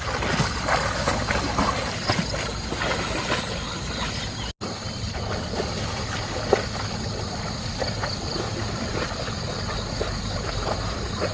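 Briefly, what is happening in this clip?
Muddy water sloshing and splashing as a water buffalo and a person wade through a flooded rice paddy, tilling it behind the buffalo.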